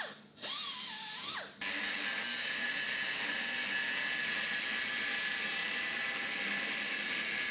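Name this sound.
angle grinder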